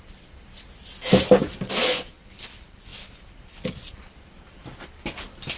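Heavy homemade steel angle plate being handled and set down on a workbench board: a loud knock with a brief ring a little under one and a half seconds in, a short scrape, then lighter knocks and rubbing as it is stood upright.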